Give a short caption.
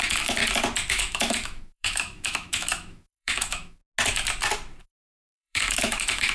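Typing on a computer keyboard: bursts of loud key clicks with short pauses between them, each pause dropping to dead silence.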